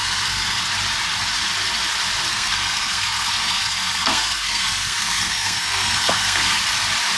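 Grated carrot in milk, sugar and ghee sizzling and bubbling steadily in a frying pan as the liquid from the sugar is cooked off, with two brief clicks about four and six seconds in.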